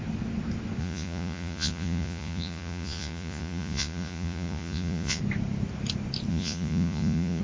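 Sharp plastic clicks at irregular intervals as the layers of a small Rubik's cube are twisted by hand, over a low steady hum.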